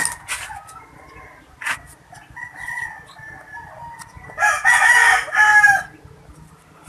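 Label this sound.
rooster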